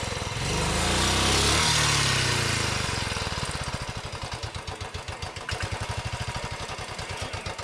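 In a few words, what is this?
motorcycle engine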